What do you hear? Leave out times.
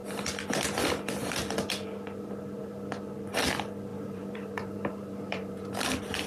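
Clear plastic bag crinkling as it is handled.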